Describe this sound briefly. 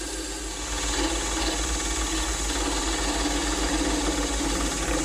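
Midi wood lathe running with a parting tool cutting into the spinning mesquite, parting off the lid.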